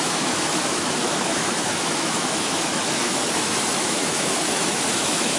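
Air-bubble vegetable washing machine running: the water in its tank churns and splashes with a steady rush as blown air bubbles up through it, tossing the leafy greens.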